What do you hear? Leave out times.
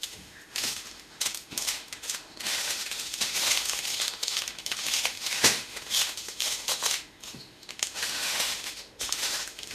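Plastic bags crinkling and rustling as small bags of diamond-painting drills are picked up, shuffled and sorted on a large clear plastic bag, in irregular bursts with short pauses between them.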